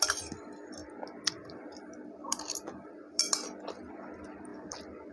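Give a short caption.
Someone eating from a ceramic plate: chewing, with frequent short clinks and scrapes of a spoon against the plate. A faint steady hum runs underneath.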